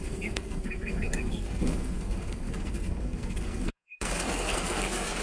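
A vehicle's steady low rumble under a bird's quick run of short chirps in the first two seconds. About four seconds in the sound cuts out briefly and comes back as a denser hiss of rain.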